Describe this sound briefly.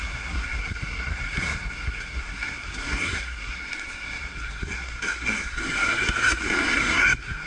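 Dirt bike engine being ridden hard on a rough trail, revving up and dropping back again and again as the throttle is worked, over a constant low rumble.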